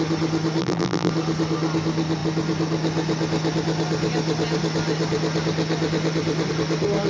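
Tuned diesel pulling-tractor engine idling loudly with an even, lumpy beat of about five pulses a second.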